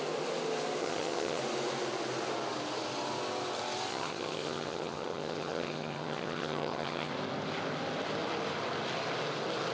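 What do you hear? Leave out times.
A pack of B-Mod dirt track race cars at racing speed, their engines loud throughout and repeatedly rising and falling in pitch as the cars sweep through the turns and down the straights.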